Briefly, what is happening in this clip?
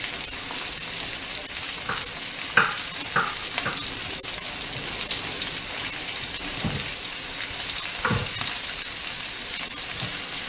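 Chopped red and yellow bell peppers frying in oil in a skillet, a steady sizzle. Now and then a knife knocks on a wooden cutting board as boiled octopus is cut.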